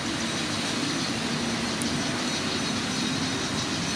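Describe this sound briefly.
Steady low background hum.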